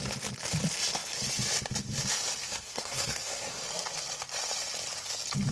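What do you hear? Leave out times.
Crumpled plastic trash bag crinkling and rustling as it is squeezed and wrapped in tape, close to the microphone, with irregular handling bumps.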